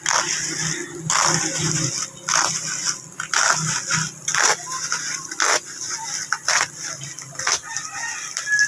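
Yellow snap-off utility knife slitting plastic bubble wrap, about eight sharp cutting strokes a second apart.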